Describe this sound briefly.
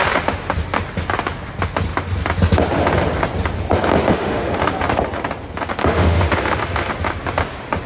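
Aerial fireworks exploding: a string of sharp bangs and pops.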